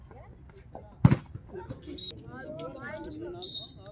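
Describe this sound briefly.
Spectators' voices and chatter, with a few sharp slaps of a volleyball being hit by hand.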